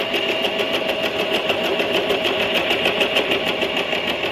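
Usha Janome Allure DLX electric sewing machine running steadily, stitching a long zigzag through fabric, with a rapid even clatter of needle strokes.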